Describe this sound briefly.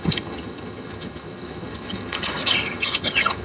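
Steel feeler gauge blades clicking and scraping while a blade is picked from an angled feeler gauge set and worked between a camshaft lobe and a lifter to check valve lash.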